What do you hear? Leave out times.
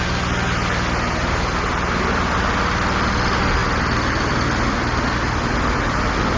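Open-air street ambience: a steady hiss of splashing fountain water and background traffic.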